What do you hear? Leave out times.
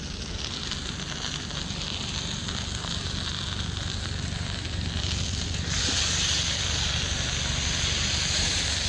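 Marinated turkey schnitzels frying in oil in a pan: a steady sizzle.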